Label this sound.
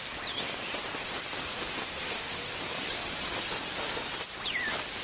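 angle grinder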